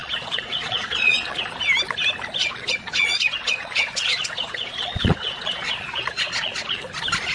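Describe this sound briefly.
Grey-cheeked bulbuls (cucak jenggot) calling in a dense, continuous chatter of quick, high notes, played as bird-trapping lure audio.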